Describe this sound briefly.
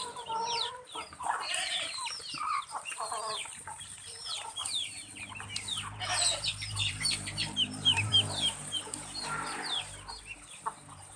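A flock of chickens clucking, over constant, rapid, high peeping calls that slide downward.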